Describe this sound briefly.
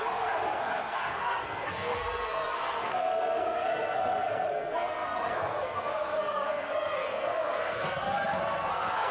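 Futsal match play in a sports hall: the ball is struck and bounces on the court, with players shouting and spectators' voices echoing around the hall.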